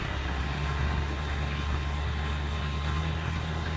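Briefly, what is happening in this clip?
Tractor's diesel engine idling steadily.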